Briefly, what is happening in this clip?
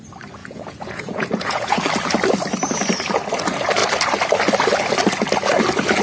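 Hand splashing and swishing a toy airplane through a tub of muddy, sudsy water, a dense run of sloshing and splashing.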